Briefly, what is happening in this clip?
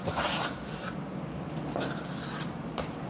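Metal putty knife scraping and tapping on a mixing board as it folds plaster powder into wet joint compound; irregular strokes, some with a short gritty scrape.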